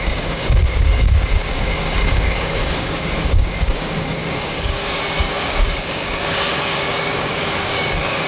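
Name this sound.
jet engine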